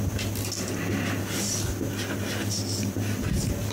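Chisel-tip felt marker drawing on card: faint, short rubbing strokes about a second apart.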